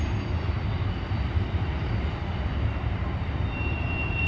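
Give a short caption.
Freight train cars rolling past with a steady low rumble.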